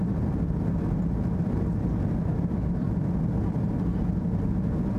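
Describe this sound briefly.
Steady cabin noise of an Airbus A330 climbing after takeoff: jet engines and rushing air heard from inside, an even low hum that does not change.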